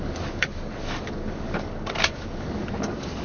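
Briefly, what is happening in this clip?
Volvo truck's diesel engine idling, heard inside the cab as a steady low hum, with a few sharp clicks and knocks from handling things in the cab.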